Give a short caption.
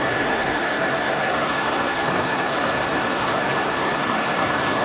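Steady loud cabin noise of a helicopter in fast forward flight, heard from inside the cabin. It is a dense, even rush with two thin high whines held at constant pitch.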